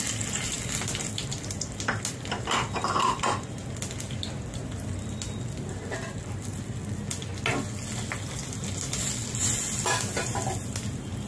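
Hot oil sizzling in a kadai as dried red chillies, curd chillies, black gram and cumin fry for a tempering. Scattered sharp crackles run through the sizzle, with several close together about two and a half seconds in.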